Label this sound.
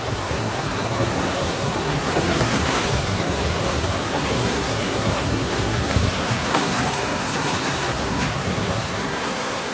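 river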